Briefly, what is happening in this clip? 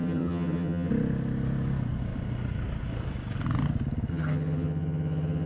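Dirt bike engine running while riding, its note rising and falling with the throttle.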